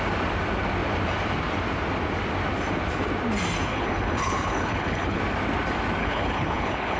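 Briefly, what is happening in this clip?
GWR Hitachi Class 800 train, unit 800 302, running in over the pointwork.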